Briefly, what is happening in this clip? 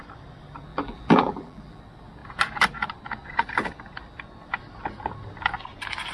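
Irregular clicks and taps of the Honda Passport's plastic roof-rail end covers being handled, snapped and pressed into place on the roof.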